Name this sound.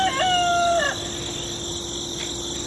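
rooster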